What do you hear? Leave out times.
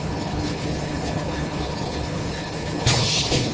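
Pneumatic paste filling machine running with a steady low hum.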